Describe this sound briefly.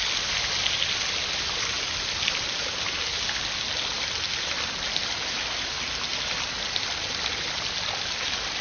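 Running, splashing fountain water, a steady rush.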